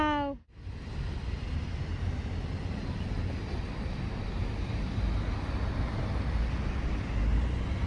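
A high voice calls out in one long note falling in pitch, cut off about half a second in; then steady outdoor background noise with a low rumble.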